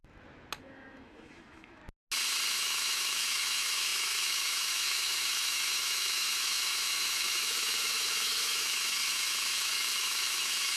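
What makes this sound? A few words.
lathe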